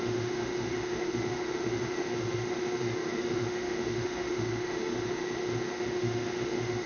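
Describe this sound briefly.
KitchenAid Artisan stand mixer running steadily at a raised speed, its flat beater mixing cookie dough in the steel bowl: an even motor whine with a constant hum.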